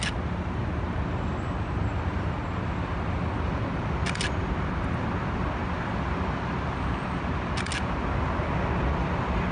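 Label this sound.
airliner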